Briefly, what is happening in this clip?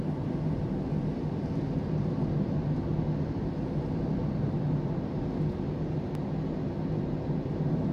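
Engine hum and road noise inside a moving car.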